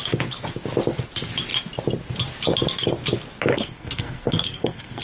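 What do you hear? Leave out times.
Lace bobbins clicking and clacking against one another as bobbin lace is worked.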